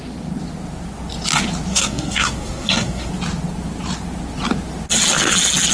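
Ice-fishing reel's drag clicking in short, irregular bursts, about two a second, as a hooked burbot pulls line off. A steady hiss switches on abruptly near the end, and the clicks carry on over it.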